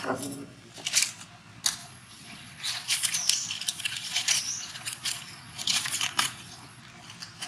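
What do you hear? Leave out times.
Dry leaves rustling and crackling in irregular bursts as baby macaques scramble over the leaf litter.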